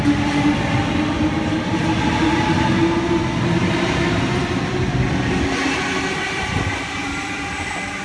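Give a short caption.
Sydney Trains double-deck electric train pulling out of the station. Its motor whine climbs in pitch as it speeds up.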